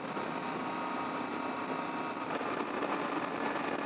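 Yamaha Ténéré 700's 689 cc parallel-twin engine running steadily while riding on the freeway, mixed with steady wind noise on the microphone.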